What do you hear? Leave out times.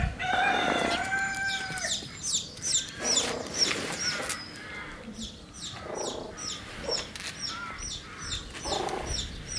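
Farmyard chickens.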